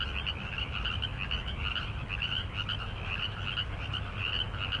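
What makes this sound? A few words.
frog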